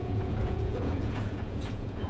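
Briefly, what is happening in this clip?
Running sound inside a 183 series electric train's motor car.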